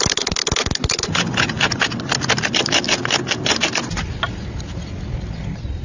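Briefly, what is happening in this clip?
Rapid, repeated taps of a steel chisel chopping a channel into a wooden plank.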